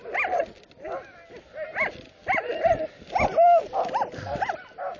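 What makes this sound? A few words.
dog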